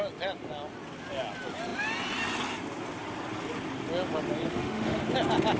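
Engines of a pack of sport modified dirt-track race cars running, growing louder near the end, with spectators talking nearby.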